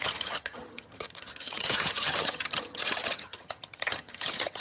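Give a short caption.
A small cardboard blind box being opened by hand, with light scraping and rustling as the flap is lifted and the cardboard insert pulled out.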